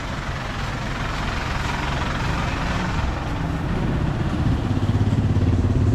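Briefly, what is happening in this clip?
Street traffic.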